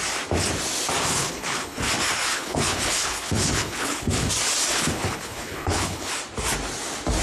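Footsteps on a floor strewn with plaster debris, about one step every three-quarters of a second, over rubbing and rustling.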